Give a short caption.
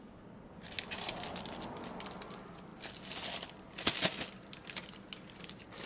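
Thin plastic bag crinkling in irregular bursts as vegetable scraps are handled and gathered into it.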